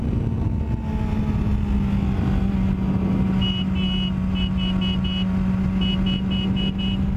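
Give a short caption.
Yamaha R6 sport bike's inline-four engine running at a steady cruise, with wind rush on the microphone.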